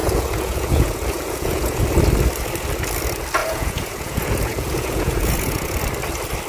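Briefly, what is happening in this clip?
Schwinn mountain bike being ridden on asphalt: tyres rolling, with wind rushing over the microphone in an uneven low rumble.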